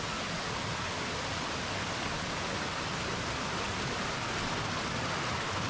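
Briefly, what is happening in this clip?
Small waterfall spilling over rocks in several thin cascades: a steady rush of falling water.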